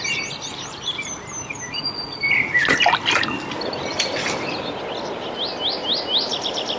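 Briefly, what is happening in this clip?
Songbirds singing, repeated quick runs of short high notes, over a steady rushing background.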